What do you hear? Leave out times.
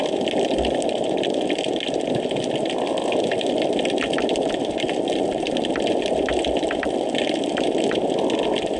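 Underwater noise picked up by a hydrophone: a steady, intense mechanical-sounding drone.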